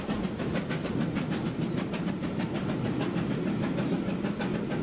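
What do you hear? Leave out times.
Passenger coaches of a steam-hauled train rolling past, their wheels clattering steadily over the rails.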